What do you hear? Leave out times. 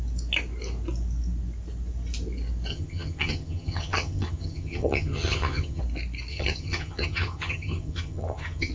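A person chewing and biting breakfast food, with many short, sharp mouth and bite clicks scattered throughout.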